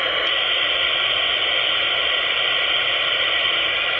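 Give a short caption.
Uniden SDS100 scanner's speaker putting out steady static on an 800 MHz Motorola SmartZone control-channel frequency, the data not coming through in this mode. The hiss changes tone abruptly several times.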